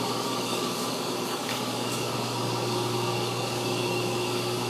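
Steady hum and airy hiss of a shop ventilation fan running, with a low drone throughout and a couple of faint clicks.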